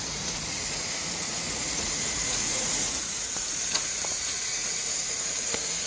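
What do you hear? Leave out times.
Model tram with trailer running on its layout track: a steady high whir of the small electric motor and wheels on the rails.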